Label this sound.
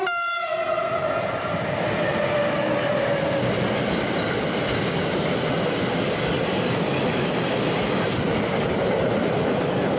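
freight train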